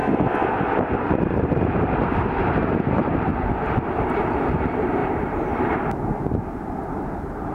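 Four-engined Airbus A340 jet engines running at takeoff power, a loud, steady rushing roar through the takeoff roll, rotation and climb-out. About six seconds in, the higher hiss drops away and the sound gets slightly quieter as the aircraft climbs away.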